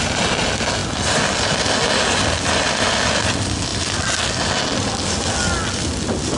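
Duck meat sizzling and crackling in its own rendered fat on a hot grill or pan.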